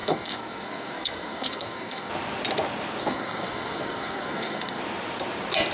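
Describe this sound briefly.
Scattered light metallic clicks and ticks as the loosened socket-head screws are worked out of the drive-end plate of a WEG electric motor.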